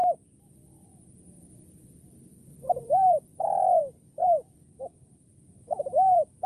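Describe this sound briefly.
Spotted dove cooing.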